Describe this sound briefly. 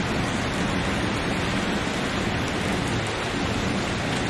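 Rain falling steadily, an even hiss that does not change.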